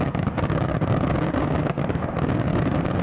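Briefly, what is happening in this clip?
Daytime fireworks display: aerial shells bursting in a continuous, dense barrage of bangs and crackling, with no pause.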